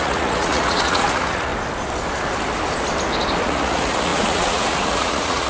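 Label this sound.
ocean waves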